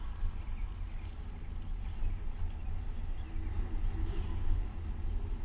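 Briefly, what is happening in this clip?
Wind buffeting the microphone of a camera moving fast downhill, a heavy low rumble that rises and falls unevenly, with faint road noise beneath it.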